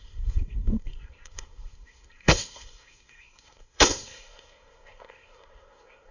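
Two close shotgun shots about a second and a half apart, fired at a flushed quail; both miss.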